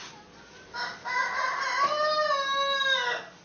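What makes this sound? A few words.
rooster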